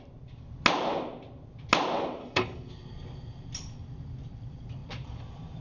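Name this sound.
gunshot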